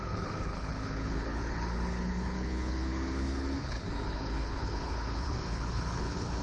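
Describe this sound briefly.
BMW R1150 GS boxer twin engine running at road speed over steady wind and road noise.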